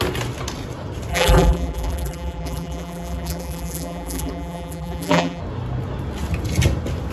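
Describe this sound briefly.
Handling noises in a small kitchen: plastic food packets being picked up and moved, with several sharp knocks and clicks.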